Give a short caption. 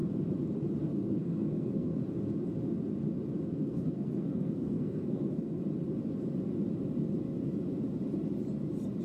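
Steady cabin noise of a Boeing 737-700 in the climb after takeoff: its CFM56-7B turbofans and the airflow make an even, low rushing sound, with a faint steady hum over it.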